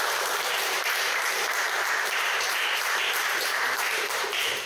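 Audience applauding, many hands clapping densely, then thinning out near the end.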